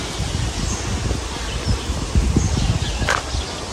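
Woodland ambience: scattered short songbird chirps over an uneven low rumble, with one sharp click a little after three seconds in.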